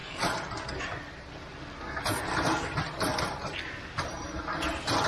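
Wet concrete being dragged with a concrete rake, several scraping strokes, over the steady low rumble of a concrete mixer truck running.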